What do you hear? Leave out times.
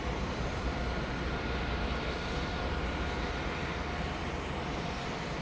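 Propeller aircraft piston engine running steadily at an even level, with a faint whine on top of a low drone.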